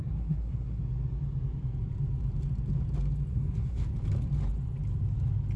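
Steady low rumble of a Suzuki car driving, heard inside the cabin: engine and road noise. It cuts off suddenly near the end.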